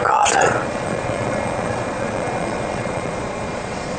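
A man's short breathy vocal sound, two quick whispered breaths in the first second, then quiet room tone.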